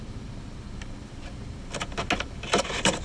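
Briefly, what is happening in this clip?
Scattered light clicks and knocks of plastic takeout food containers being handled and set down on a table, about half a dozen separate taps.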